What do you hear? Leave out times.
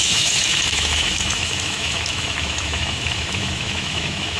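Besan-battered bread pakora deep-frying in hot oil.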